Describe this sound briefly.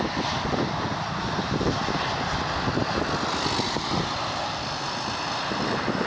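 Airbus A320 jet airliner landing, its engines giving a steady roar. A thin whine in the roar falls slowly in pitch as the aircraft passes.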